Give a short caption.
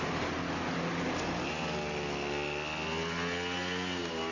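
A motor vehicle engine running close by.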